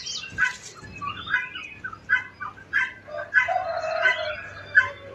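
Egyptian geese calling: a quick series of short honks, with one longer call about four seconds in.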